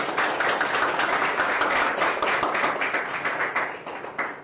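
Audience applauding: a dense round of hand clapping that thins out and fades near the end.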